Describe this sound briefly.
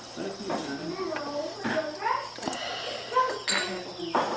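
Light metal clicks and clinks from a small Tecumseh carburetor's float bowl and parts being worked apart by hand. There are a few sharp ticks.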